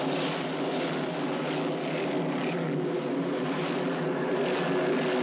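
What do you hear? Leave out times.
Motorcycle engines running at speed, their pitch rising and falling as they rev.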